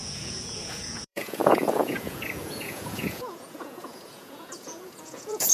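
Outdoor rural background: a steady high insect drone with short bird chirps and a few short knocks, changing abruptly twice as the footage cuts.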